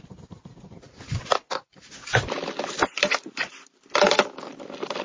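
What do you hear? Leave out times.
Hard plastic of a cordless impact wrench's battery mount being cut and scraped with a utility knife and cutters, a long series of irregular sharp clicks and scrapes, as the mount is trimmed to take a DeWalt battery.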